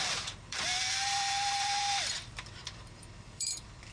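Power screwdriver backing screws out of a printer's board panel: a short spin, then a steady whine of about a second and a half that winds down at the end. A brief light rattle follows near the end.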